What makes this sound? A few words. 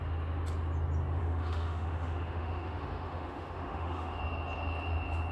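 engine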